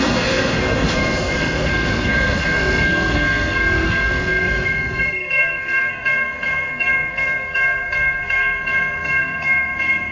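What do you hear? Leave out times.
Double-stack container cars rolling past with steady wheel and rail noise.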